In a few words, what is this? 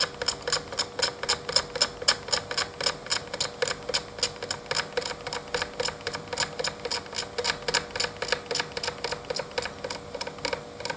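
ticking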